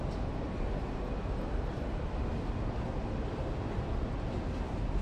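Steady low rumble of city street ambience, with no distinct events standing out.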